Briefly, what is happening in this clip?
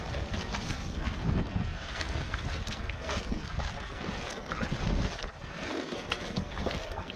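Choppy sea water slapping and splashing against the bow of a sea kayak under way, with wind buffeting the microphone in a low, gusting rumble.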